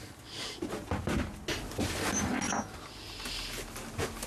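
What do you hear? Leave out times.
Scattered metallic clicks, clinks and rattles of drill bits being handled in a plastic bit case and a larger bit being fitted into a corded drill's chuck.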